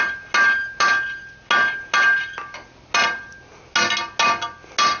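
Blacksmith's hand hammer striking a hot steel bar on the anvil, about two blows a second, each with a short metallic ring from the anvil.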